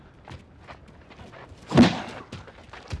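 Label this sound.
punch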